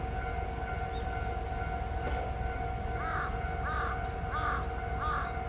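A crow caws four times in the second half, the calls about two-thirds of a second apart. Under it runs a steady hum from a JR Hokkaido H100 (DECMO) diesel railcar idling.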